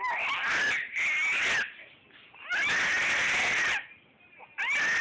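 A baby's loud, high-pitched shrieks: four long screeches of about a second each with short gaps between them, the last still going at the end.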